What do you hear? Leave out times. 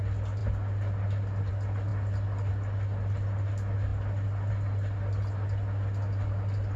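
1960 Constructa K5 front-loading washing machine running its wash motor and turning the drum.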